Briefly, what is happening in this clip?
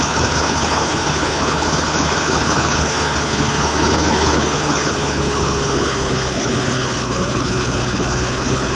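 Engine of a homemade Cambodian farm truck running steadily, with a whine that wavers slightly in pitch.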